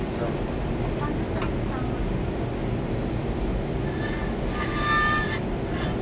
Linnei, Yunlin - inside the Trains
1 February, ~20:00